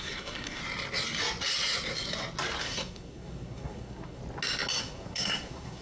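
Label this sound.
stirring spoon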